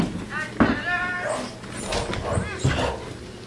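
A border collie whining and yelping in short pitched calls, with a few thumps of movement in between.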